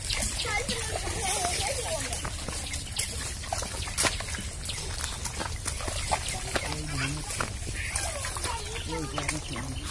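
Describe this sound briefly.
Water sloshing and trickling around men wading through a pond as they drag a fishing net, with faint, distant voices calling now and then over a steady outdoor hiss.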